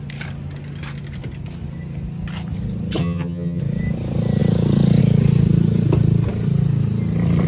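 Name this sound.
vehicle engine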